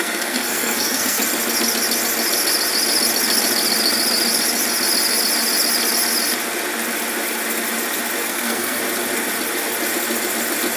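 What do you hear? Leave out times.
Small lathe running steadily while an insert tool takes a cut on the outside of an acetal (POM) plastic nut.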